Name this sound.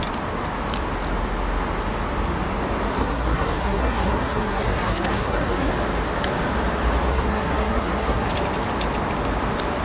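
traffic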